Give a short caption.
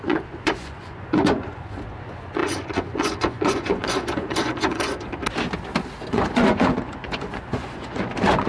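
Plastic dash trim and cup-holder console panel of a Chevy Express van cab being worked loose and lifted out by hand, with many sharp clicks, knocks and rattles.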